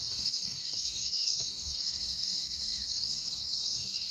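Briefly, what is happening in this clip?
A steady, unbroken chorus of insects shrilling high, with birds chirping over it.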